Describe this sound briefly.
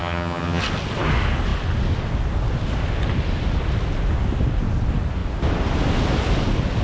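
Surf breaking and washing against rocks just below, with wind buffeting the microphone.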